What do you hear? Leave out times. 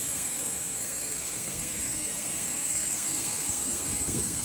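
Jet engine noise from a Boeing 737-800's CFM56 turbofans, a steady rushing noise that swells and fades slightly.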